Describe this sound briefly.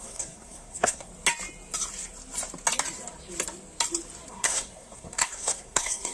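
Spoon stirring raw fish pieces coated in turmeric, chilli powder and salt in a stainless steel bowl, scraping and clinking against the metal.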